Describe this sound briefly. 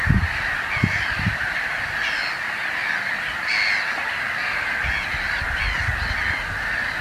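A steady chorus of many waterbirds calling at once, calls overlapping throughout, with irregular low rumbles on the microphone.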